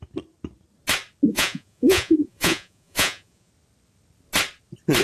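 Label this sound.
slap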